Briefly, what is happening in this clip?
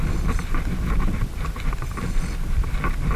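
Wind buffeting the action camera's microphone: a steady low rumble, with scattered light ticks and clicks over it.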